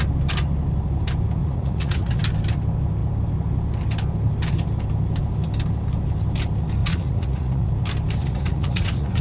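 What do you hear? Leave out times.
Truck engine idling steadily, a low hum heard inside the cab, with irregular crinkling and rustling of paper sheets being leafed through and handled.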